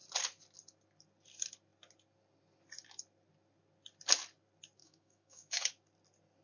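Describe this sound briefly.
Silicone spatula working thick chocolate cake batter in a parchment-lined cake ring.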